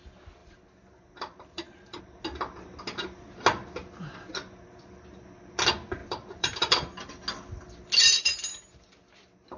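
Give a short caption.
Metal clicks and clinks of a wrench working a nut on a steel trac bar bracket, coming in irregular bunches with quiet pauses between.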